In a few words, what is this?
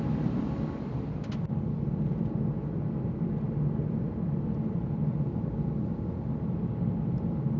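machine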